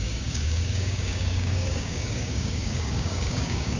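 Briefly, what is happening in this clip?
Garden hose spray nozzle spraying water onto a scooter's rear wheel and bodywork.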